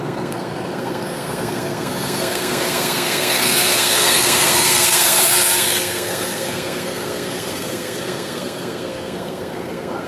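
Radio-controlled motorcycle running on asphalt: a high motor whine that swells about three and a half to five and a half seconds in, then drops off as the bike moves farther away.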